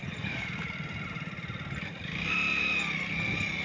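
Motorcycle engine running, getting louder about halfway through, with a high whine over the low drone.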